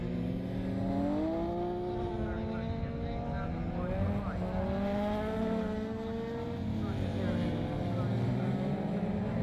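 Several touring-car racing engines running together as a pack passes through a wet corner. Their overlapping notes rise and fall as the drivers lift, brake and accelerate through the bend.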